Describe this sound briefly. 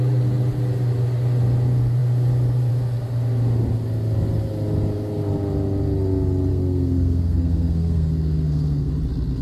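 Tour jeep's engine running hard up a steep mountain road.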